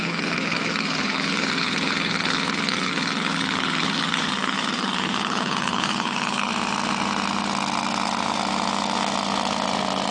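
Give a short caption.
Scania V8 diesel truck engine running at full power while pulling a truck-pulling sled down the track. It runs loud and steady, its pitch slowly falling through the run as the sled's load builds.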